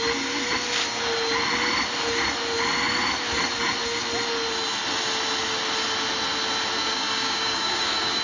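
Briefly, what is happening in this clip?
Bissell PowerForce Compact upright vacuum cleaner running on carpet with a steady motor whine.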